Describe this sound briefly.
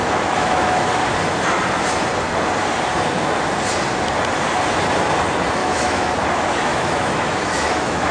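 1907 J & E Wood triple-expansion four-cylinder mill steam engine running: a steady mechanical rumble.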